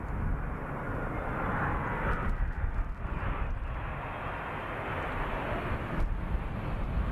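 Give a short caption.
A Boeing 777-200ER airliner's jet engines, twin GE90 turbofans, rumbling and hissing as it comes in to land on the runway.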